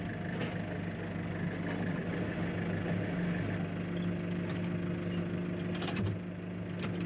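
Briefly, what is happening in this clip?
Tractor engine running, heard from inside the cab, its note shifting a few times as it is driven. Occasional clunks.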